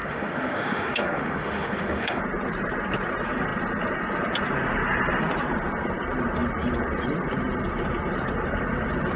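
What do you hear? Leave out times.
Steady road and engine noise inside a moving car, heard from a dashcam.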